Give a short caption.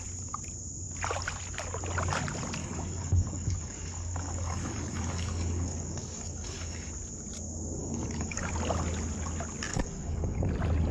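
Kayak paddling on calm river water: the paddle dips and swishes in uneven strokes and water laps at the hull.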